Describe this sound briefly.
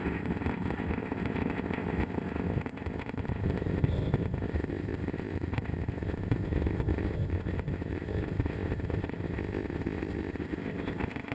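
Motorcycle engine running under way, its note rising and falling a little, mixed with steady wind rush over the bike-mounted camera.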